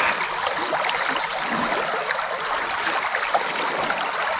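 Shallow trout river running: a steady rush of water, with a few faint small splashes and clicks.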